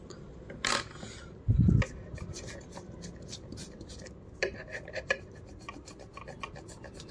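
Close handling noise at a drawing desk: a sharp click about a second in, then a heavy low thump just before two seconds as a hand comes up against the recording phone. Scattered light clicks and rubbing follow.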